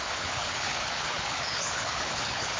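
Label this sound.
stream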